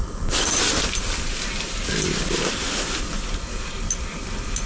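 A short rustle about half a second in, then quieter handling noise and a few small sharp clicks from hands working ice-fishing tackle and clothing, over a low steady rumble.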